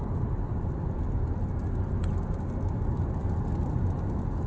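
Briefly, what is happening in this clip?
Steady low rumble of road noise inside a moving car's cabin on a highway.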